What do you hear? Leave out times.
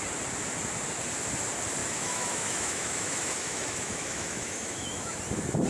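Shallow surf washing up a sandy beach: a steady, even rush of wave wash and foam. A brief low rumble.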